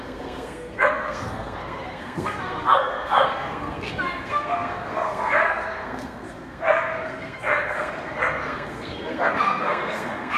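A Shetland sheepdog barking repeatedly while running an agility course: about a dozen short, sharp barks, starting about half a second in and coming in quick bunches every half second or so.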